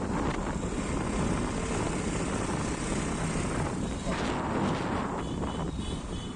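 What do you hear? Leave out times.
Loud, steady rumbling rush of wind buffeting the phone's microphone outdoors, with vehicle noise in it.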